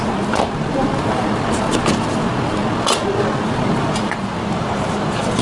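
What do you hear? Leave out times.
Knife slicing raw beef on a plastic cutting board.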